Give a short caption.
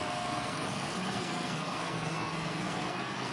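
125 cc quad bike engine running, its pitch shifting up and down.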